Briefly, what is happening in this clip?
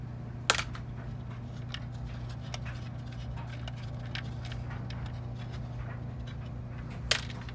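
Small brass standoffs and plastic parts being handled and fitted together.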